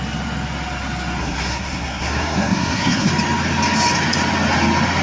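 Mitsubishi motor grader's diesel engine running as the grader drives up close, its steady low engine sound growing louder from about one and a half seconds in.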